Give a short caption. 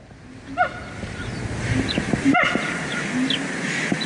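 Siamang gibbons singing.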